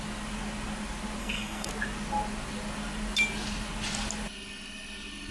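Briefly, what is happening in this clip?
Room tone.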